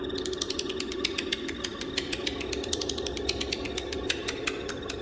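A fast, uneven run of sharp mechanical clicks like a ratchet, over a steady low hum and a thin high steady tone.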